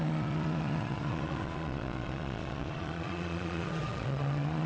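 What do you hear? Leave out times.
STELS Viking 600 snowmobile engine running under way.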